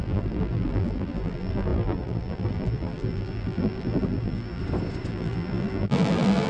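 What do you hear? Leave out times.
Combine harvester running with a steady machine drone.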